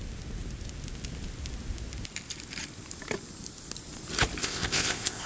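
Open wood fire crackling, with scattered sharp pops and a few louder ones in the last couple of seconds, over a low rumble.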